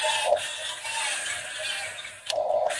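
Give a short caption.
Huina 1:16 RC excavator's small electric gear motors whirring as the cab swings round and the arm moves, the pitch wavering and dipping briefly a few times.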